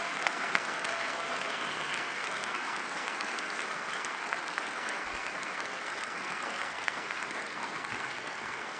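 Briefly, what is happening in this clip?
Large audience applauding, steady clapping that slowly dies down.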